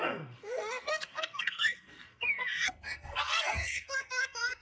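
Babies laughing: giggles and belly laughs in short, breathy bursts, with a high squeal about halfway through.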